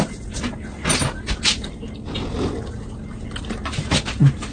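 A person chewing and eating steamed banana, with scattered wet clicks and smacks and a quieter stretch in the middle.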